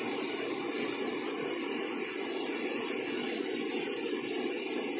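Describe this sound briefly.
Diesel engines of a Komatsu hydraulic excavator and a crawler bulldozer running steadily.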